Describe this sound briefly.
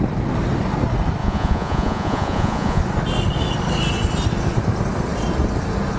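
Motorcycle riding through city traffic: a steady low rumble of engine and road noise.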